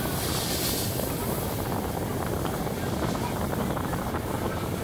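Electric multiple unit of the Czech 'Pantograf'/'Žabotlam' type running along the track, heard from aboard as a steady loud rumble with faint clicks, and wind buffeting the microphone.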